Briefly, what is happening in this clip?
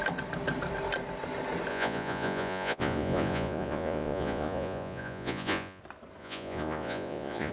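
Letterpress cylinder press running, its inking rollers turning and its mechanism clattering with many quick clicks.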